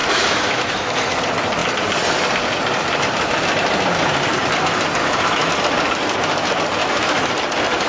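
Rotary tablet press running steadily, its punches clicking rapidly and densely as the turret turns, pressing seasoning powder into chicken bouillon cubes.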